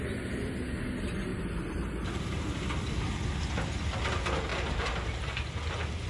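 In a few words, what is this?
bulldozer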